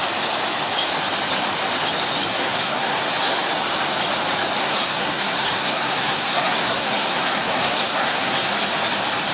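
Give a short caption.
NS 4x4 combine harvester running in the field, its engine and turning header reel and threshing machinery making a steady, continuous clatter.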